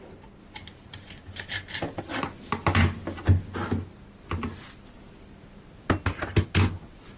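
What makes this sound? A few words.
hammer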